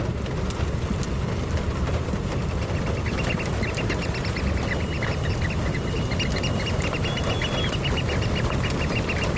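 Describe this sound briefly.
Eurasian oystercatchers piping.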